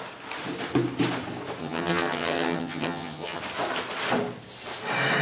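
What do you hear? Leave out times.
Sheets of cardboard being pulled, folded and pushed flat on a tiled floor: irregular rustling and scraping with small knocks.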